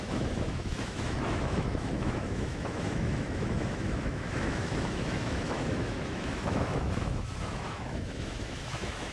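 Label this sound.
wind noise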